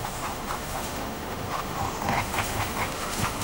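African wild dog gnawing on a piece of carcass bone: faint, irregular chewing and crunching with short clicks.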